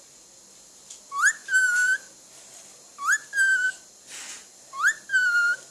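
Cockatiel whistling three times, each a quick upward slide into a held note, about two seconds apart.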